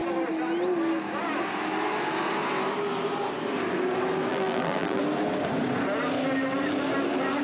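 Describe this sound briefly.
A pack of IMCA dirt-track race trucks running hard around a dirt oval, several engines at once, their pitches rising and falling as they accelerate and ease off through the turns.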